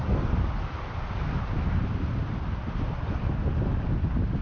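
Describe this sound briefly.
Ocean waves washing and breaking over a rocky shoreline, surging louder a few times, with wind rumbling on the microphone.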